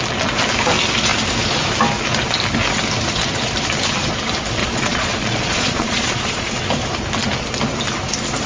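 Hot oil sizzling and crackling around fried chicken pieces in a nonstick wok, with light scrapes and taps of a spatula as the pieces are lifted out.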